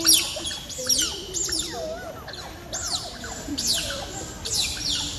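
Otters chirping: a run of short, high whistles that fall in pitch, about two a second, several overlapping as from more than one animal.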